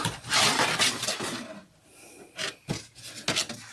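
Plastic DVD cases scraping and sliding against each other and the cardboard box as one is pulled out, followed by a few light plastic clicks.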